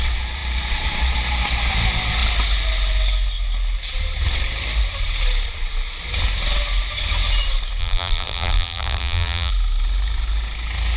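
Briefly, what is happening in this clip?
Indoor racing go-kart driven at speed, heard from on board. Its motor's pitch rises and falls as it speeds up and slows, over a heavy low rumble.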